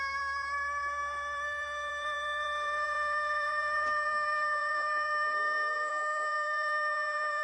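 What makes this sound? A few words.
rooster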